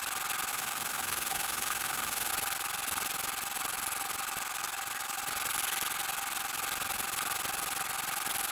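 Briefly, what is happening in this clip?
Whirlpool WTW4900BW impeller washing machine in its wash cycle, heard from inside the tub: a steady rubbing, churning noise as the impeller turns the wet load.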